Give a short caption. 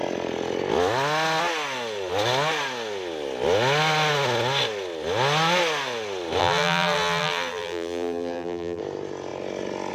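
Two-stroke Maestro Plus CS6500L petrol chainsaw cutting through felled teak branches.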